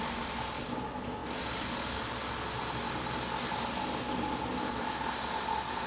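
A machine running steadily, with a constant whine over an even hiss.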